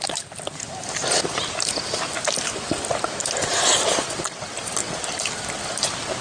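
Eating sounds: chewing, with scattered sharp clicks and short scrapes of utensils against a plate as rice and bird meat in broth are eaten.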